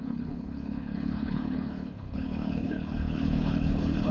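Motorcycle engine running at a steady speed while riding, its pitch holding level.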